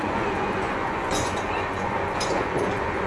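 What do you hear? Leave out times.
Moving passenger train heard from the coach door area.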